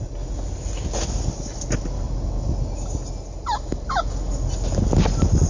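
A puppy whimpering twice, two short falling whines in quick succession partway through, over a low steady rumble inside a car. Low handling bumps near the end.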